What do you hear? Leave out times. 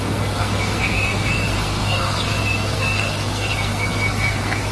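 Grey francolin (Indian grey partridge) calling: repeated series of short, high chirping notes in several bouts.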